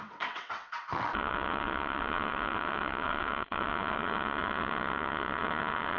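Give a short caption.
A few knocks and clatter of wood being handled.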